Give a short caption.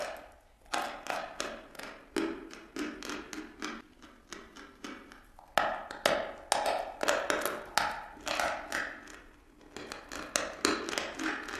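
Close-miked biting and chewing of a block of white chalk: crisp crunches in dense bursts, with softer, pasty chewing as the chalk turns wet in the mouth.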